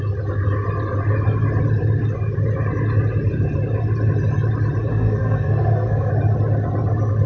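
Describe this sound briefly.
Truck diesel engine running steadily, heard from inside the cab, as it builds up air brake pressure.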